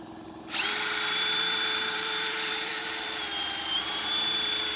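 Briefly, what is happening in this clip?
DeWalt cordless drill boring a long bit into a carved wooden sculpture.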